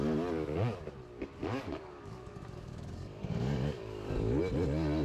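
Dirt bike engine revving up and down in repeated throttle blips, loudest near the end.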